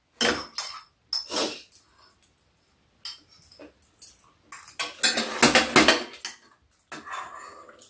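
Metal spoons and chopsticks clinking and scraping against bowls and a metal tray during a meal: scattered clinks, with a busier stretch about five and a half seconds in.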